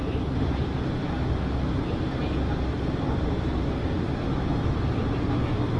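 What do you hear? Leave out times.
Diesel railcar running along the line: a steady low engine drone and wheel-on-rail rumble.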